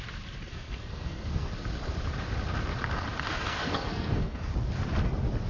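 Wind buffeting a GoPro's microphone during a fast ski descent, with the hiss and scrape of skis on snow. It grows louder as the speed builds, with a few sharper scrapes in the middle.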